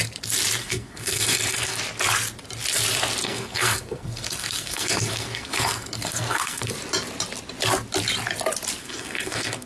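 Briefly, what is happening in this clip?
Hands working slime.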